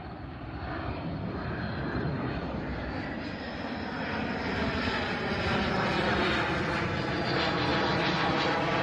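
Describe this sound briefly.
Fighter jet flying overhead.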